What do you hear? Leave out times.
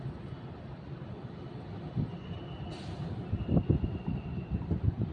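Steady airport apron noise from a taxiing jet airliner and ground vehicles.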